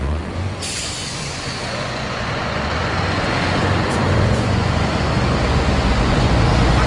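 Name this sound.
truck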